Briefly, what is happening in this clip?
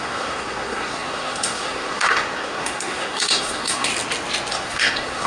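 Snow crab leg shells being cracked and picked apart by hand: scattered sharp snaps and clicks, a few in quick clusters, over a quiet background.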